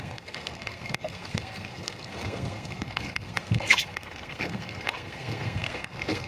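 Rain falling on the sea and on a small boat, with many scattered sharp ticks of drops striking close by over a low rumble of water and wind.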